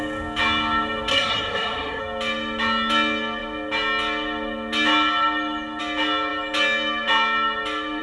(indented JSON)
{
  "title": "Redemptorists' church, Kraków, Poland - (880) Bells",
  "date": "2022-01-02 12:00:00",
  "description": "Binaural recording of Redemptorists' church bells at noon on Sunday.\nRecorded with Sennheiser Ambeo headset.",
  "latitude": "50.04",
  "longitude": "19.94",
  "altitude": "215",
  "timezone": "Europe/Warsaw"
}